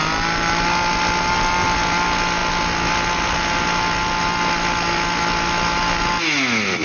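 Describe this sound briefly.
Komatsu 26 cc two-stroke brushcutter engine idling.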